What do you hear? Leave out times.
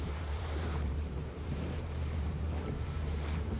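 Motorboat running at speed: a steady low engine drone under the rush of water along the hull.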